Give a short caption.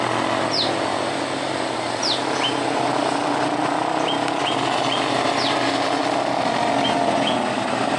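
Steady distant rumble of a twin-engine jet airliner landing and rolling out along the runway. Birds call over it.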